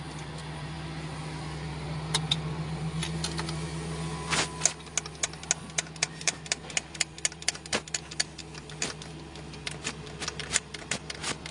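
Steady low engine hum. From about four and a half seconds in it is overlaid by a run of quick, light metallic clicks, several a second, as hands and tools work among the injection pump's fittings.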